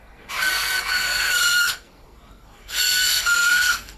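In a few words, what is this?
gear motor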